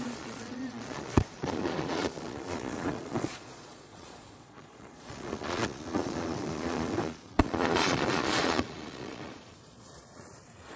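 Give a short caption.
A chain of matchsticks flaring and burning one after another.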